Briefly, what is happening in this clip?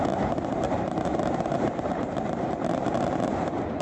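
Daytime fireworks going off in rapid, continuous succession close to the ground.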